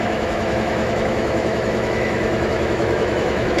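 Steady machine hum with a faint whine, even and unchanging throughout.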